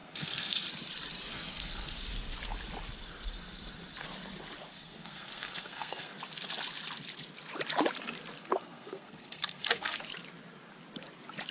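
River water sloshing and trickling around a wading angler, with a run of sharp splashes and knocks in the last few seconds as a small smallmouth bass is brought to hand at the surface.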